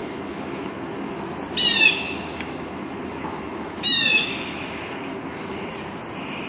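Steady high-pitched insect chorus from the riverside vegetation. A bird breaks in twice with a short call of falling notes, about one and a half seconds in and again near the middle.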